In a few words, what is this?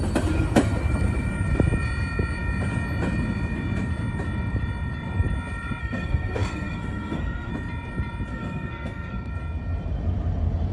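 diesel locomotive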